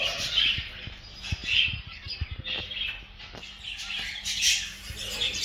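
Many small cage birds chirping and squawking together, short calls overlapping one after another. A few soft knocks come in around the middle.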